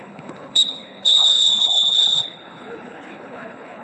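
Referee's whistle: a short pip, then one long, loud blast of a little over a second.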